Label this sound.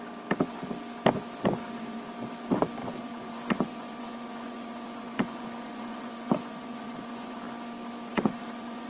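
computer mouse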